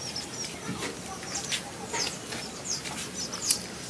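Birds chirping in short, high calls, repeated many times over a steady background noise.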